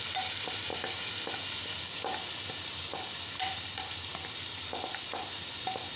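Onion paste frying in hot oil as pieces of marinated mutton are tipped into the pan: a steady sizzle with frequent sharp pops and crackles. The paste has cooked down until it bubbles, the point at which the meat goes in.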